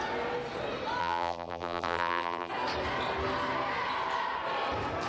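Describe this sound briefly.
A basketball dribbled on a hardwood gym floor, with a few sharp knocks, under the steady chatter and shouts of a large crowd echoing in a big gym.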